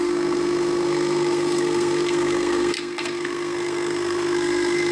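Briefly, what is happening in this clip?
Nespresso CitiZ capsule coffee machine brewing an espresso.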